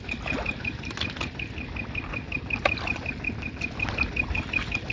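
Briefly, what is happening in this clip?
Hands splashing and sloshing in shallow muddy water, with irregular splashes.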